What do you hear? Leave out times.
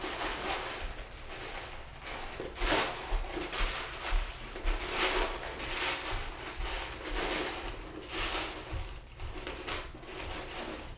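Small plastic building-toy pieces rattling and clattering continuously as hands rummage through a plastic storage bin full of them.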